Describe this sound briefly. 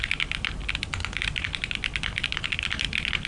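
Fast, continuous typing on a plateless Geonworks W1-AT mechanical keyboard with lubed SP-Star Meteor White linear switches and GMK Camping keycaps.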